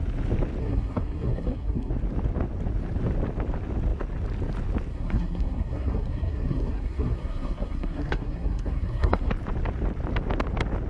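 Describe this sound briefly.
Wind buffeting a GoPro's microphone as a mountain bike rolls along a dirt trail: a steady low rumble.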